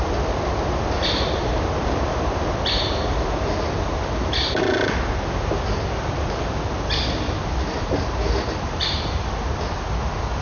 Creaking tree 1 internal and external, Vogelsang, Zehdenick, Germany - Same recording; external atmosphere sounds alone
Recorded with DPA4060 mics.
Brandenburg, Deutschland, 25 August, ~13:00